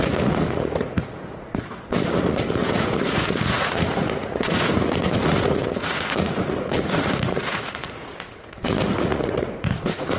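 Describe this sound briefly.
Consumer aerial fireworks bursting overhead: a rapid, uneven string of sharp bangs that comes thick and fast.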